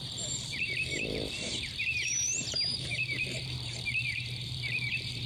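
Pasture ambience: insects keep up a steady high buzz and repeated short chirps, over a low steady hum. About a second in there is a brief low grunt.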